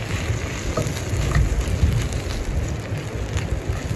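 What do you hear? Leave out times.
Chicken wings sizzling in a frying pan on a wood stove, with a steady frying hiss and a few faint clicks as a wooden spatula turns them.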